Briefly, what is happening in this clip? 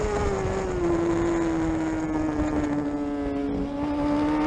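Racing motorcycle engine at high revs heard onboard at speed, its note sweeping down under braking and back up under hard acceleration several times, with sudden steps in pitch at gear changes.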